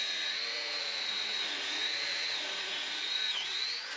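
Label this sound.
angle grinder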